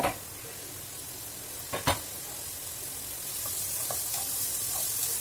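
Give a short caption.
Chopped onion, garlic and ginger sizzling in hot coconut oil in a wok.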